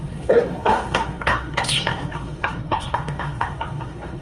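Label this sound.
laughter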